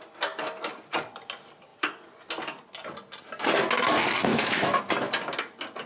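Metal clicks and knocks from an aluminium tailpipe section and its seat-post clamp being handled and fitted onto a steel exhaust pipe, with a longer scraping stretch a little past the middle.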